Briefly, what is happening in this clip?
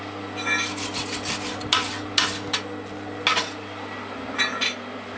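TIG welding arc on DC, brazing silicon bronze rod onto thin mild steel plate, running steadily with a hum.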